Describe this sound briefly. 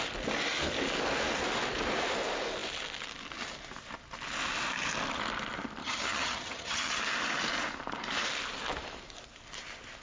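Soaked, soapy bath sponge squeezed over and over in gloved hands: wet squelching and crackling lather.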